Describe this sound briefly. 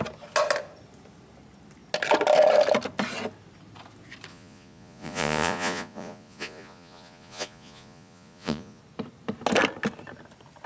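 Reacher grabber handling small plastic toy wheelie bins: irregular knocks, clicks and short scraping, rattling bursts as the jaws clamp, and the bins knock together and slide on the ground, with quiet gaps between.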